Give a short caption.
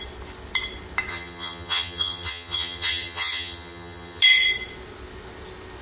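A china plate clinking and ringing in a quick irregular run of taps as ground spices are knocked off it with a wooden spatula into a wok.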